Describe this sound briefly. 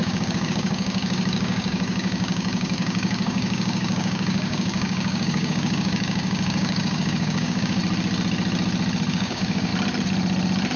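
Unrestored 1928 Indian motorcycle's V-twin engine running steadily at idle.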